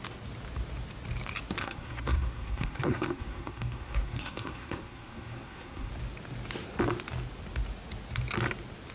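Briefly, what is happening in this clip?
Utility-knife blade cutting and shaving a bar of soap: irregular crisp scrapes and crunches as pieces and flakes break off, a few of the cuts louder than the rest.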